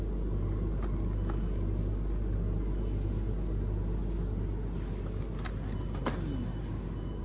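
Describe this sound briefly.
Steady low rumble of supermarket background noise.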